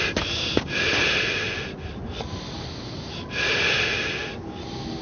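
A person breathing heavily after running: slow, loud breaths about a second each, a couple of seconds apart, with two footfalls in snow in the first second.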